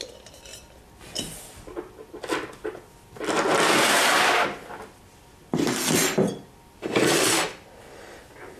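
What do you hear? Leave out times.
Steel nuts and washers clinking as they are handled.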